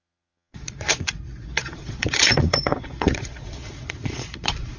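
Dead silence for the first moment, then a series of sharp metallic clicks and clinks, loudest in a short cluster about halfway through: rifles and gear being handled on a wooden shooting bench.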